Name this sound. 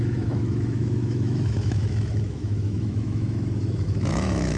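motorcycle engine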